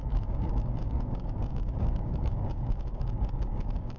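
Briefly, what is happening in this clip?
Steady car engine and road noise, loud and even, strongest in the low end, with no distinct knocks or bangs.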